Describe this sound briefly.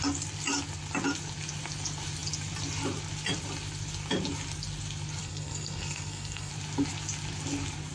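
Paneer cubes frying in oil in a pan with a steady sizzle, while a metal spatula stirs and turns them, clicking and scraping against the pan many times.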